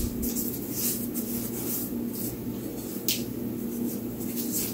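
Hands rubbing, pressing and sprinkling flour onto a raw fish fillet on a plate: faint soft scraping and rustling, with one low bump about a quarter second in.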